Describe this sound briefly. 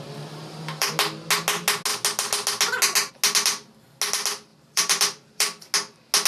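A hammer tapping a round part into an Audi transmission case: many quick, sharp taps in irregular runs.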